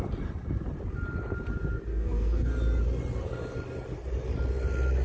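CAT 906 compact wheel loader's diesel engine running while its reverse alarm beeps about once a second, starting a second in, as the loader backs up.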